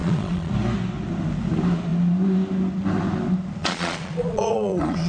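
Supercar engines running at low revs in the street, a steady deep drone that wavers in pitch, with a single sharp knock about three and a half seconds in.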